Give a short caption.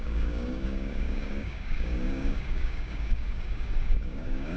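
Dirt bike engine running on a rough track.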